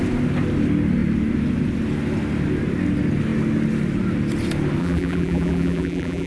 Alghero Sassari, Italy - Marina
I recorded this while laying on the beach in Alghero. I'm not sure what was being played on the speakers on the beach that day but it mixed very well with the sounds of the beach.